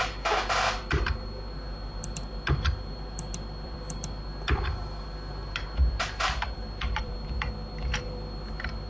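Computer keyboard keys and mouse buttons clicked irregularly, with a couple of short rattling runs of clicks about half a second to a second in, over a faint steady hum.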